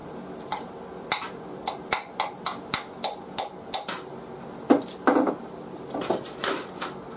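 A wooden dowel tapping sharply on an aluminium Lee slug mold, about three taps a second, to knock the cast lead slug loose. Near the middle come a few louder clattering knocks as the slug and sprue are knocked out into an aluminium pie plate.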